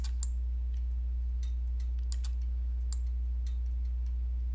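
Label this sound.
computer mouse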